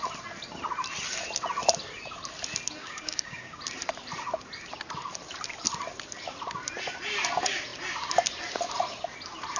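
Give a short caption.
Birds calling.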